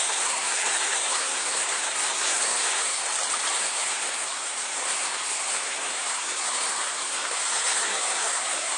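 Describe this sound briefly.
Muddy floodwater running fast along a flooded village road: a steady rushing of water.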